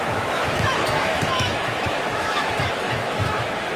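Steady crowd din in a basketball arena, with a basketball being dribbled on the hardwood court.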